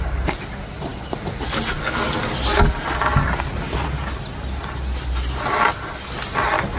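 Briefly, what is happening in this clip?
Insects trilling steadily on one high note, with a few scattered knocks and rustles of handling.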